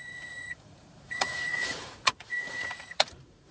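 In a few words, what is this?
car chime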